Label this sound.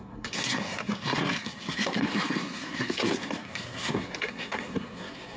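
footsteps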